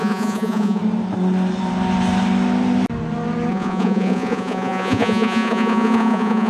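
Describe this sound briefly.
Mitjet race cars' Renault 2.0-litre four-cylinder engines at racing speed, one car after another in short passes. The engine note climbs under acceleration and drops at each gear change or lift.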